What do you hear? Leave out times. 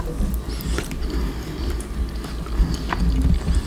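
Close-miked chewing of soft macaroni and cheese, with many short wet clicks and smacks of the mouth.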